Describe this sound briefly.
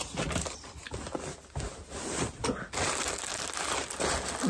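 Paper and fabric being handled and shifted about, rustling and crinkling with irregular small crackles.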